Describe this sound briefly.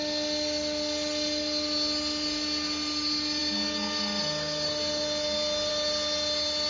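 CNC router spindle running at speed with a steady whine as its bit cuts grooves into an MDF board.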